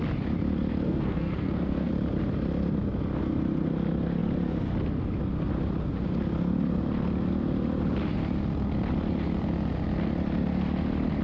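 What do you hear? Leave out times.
Dirt bike engine running steadily under way, heard from on board the bike.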